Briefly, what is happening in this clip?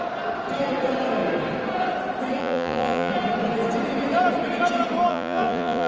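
Crowd hubbub in a large sports hall: many voices talking and shouting at once, with no single voice standing out.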